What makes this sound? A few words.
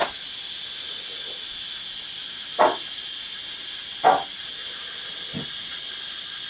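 handling noise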